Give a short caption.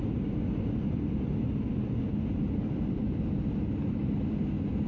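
Steady cabin noise of an Airbus A320-211 on final approach, heard inside the cabin: the low rumble of its CFM56 engines and the rush of airflow, with a steady low hum.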